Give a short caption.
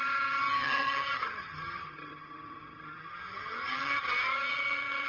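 Snowmobile engine revving up and down over and over while riding through deep powder.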